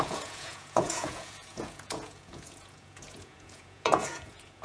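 Wooden spatula stirring and scraping thick tomato-onion masala around a kadai, about six scrapes at uneven intervals, over the sizzle of the paste frying in oil. The sizzle is loudest at the start and dies down after the first couple of seconds.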